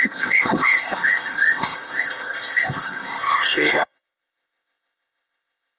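Canada geese calling on the water, a series of short calls with the odd splash. It cuts off suddenly about four seconds in, leaving silence.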